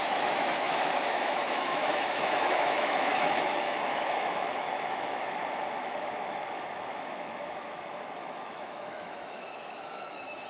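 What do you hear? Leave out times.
EF81 electric locomotive and a long string of container wagons passing close by without stopping: a steady loud rumble and rattle of steel wheels on the rails.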